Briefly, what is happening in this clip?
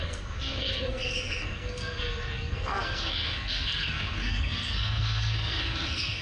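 Small caged songbirds chirping and twittering over and over in short high bursts, over a low rumble.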